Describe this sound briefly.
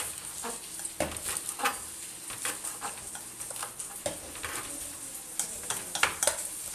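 Kitchen knife chopping scallions on a plastic cutting board, with irregular sharp knocks, mixed with a spoon scraping and stirring in a stainless steel bowl.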